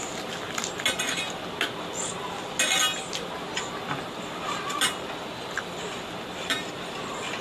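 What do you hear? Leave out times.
Fingers and finger rings scraping and tapping on a stainless steel plate as rice is gathered and mixed by hand, with scattered sharp metal clinks.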